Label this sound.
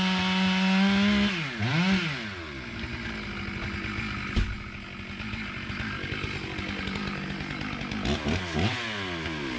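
chainsaw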